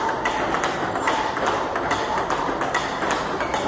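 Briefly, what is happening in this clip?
Table tennis rally: the ball ticking off the rackets and bouncing on the table in a steady, continuous back-and-forth rhythm, as in a forehand-to-backhand down-the-line drill.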